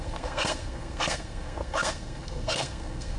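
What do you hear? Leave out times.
Airsoft guns firing single shots.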